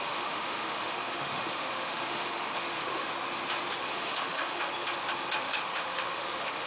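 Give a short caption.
Leek harvester's machinery running steadily as it moves through the field.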